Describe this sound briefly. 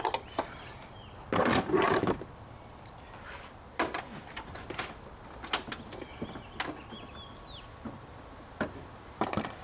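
Clicks, knocks and clattering of hard plastic intake parts being handled and worked loose in an engine bay.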